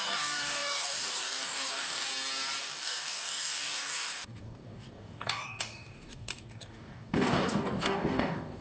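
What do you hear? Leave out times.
Corded angle grinder cutting through steel sheet-metal siding, its motor pitch sagging and rising as the disc bites and eases off.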